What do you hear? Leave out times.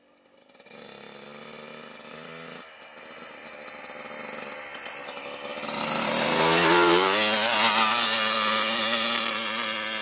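Yamaha Blaster ATV's two-stroke single-cylinder engine revving up and down as it is ridden over gravel.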